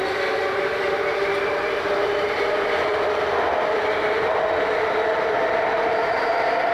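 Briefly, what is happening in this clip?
Vagonmash S81 metro train's DK-117 traction motors whining as the train accelerates, several tones climbing steadily in pitch over the rail noise and growing louder.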